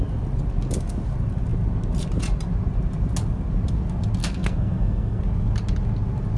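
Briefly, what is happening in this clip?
Steady low outdoor rumble with scattered short, sharp clicks and knocks through it, a dozen or so, irregularly spaced.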